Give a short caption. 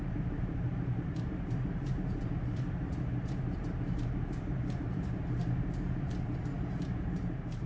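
A boat's engine running with a steady low drone.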